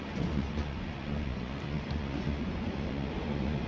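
A 485-series electric train running at speed, heard from its cab as a steady, dense low rumble of wheels on rail. It grows a little louder about half a second in as the train enters a tunnel, with a few faint clicks early on.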